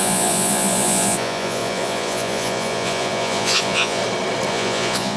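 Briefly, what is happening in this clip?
Beef sizzling on a charcoal grill, a steady hiss with a few faint clicks.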